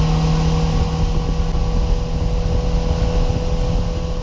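Small fishing boat's motor running steadily underway, a constant hum with wind rumbling on the microphone; it fades out near the end.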